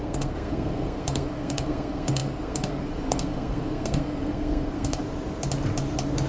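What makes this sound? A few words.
computer mouse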